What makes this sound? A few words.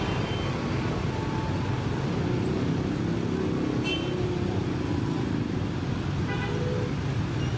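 train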